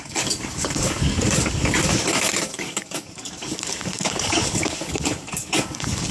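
Footsteps of two walkers on a composite-plank boardwalk: irregular knocks of shoes on the hollow decking, over a low rumble.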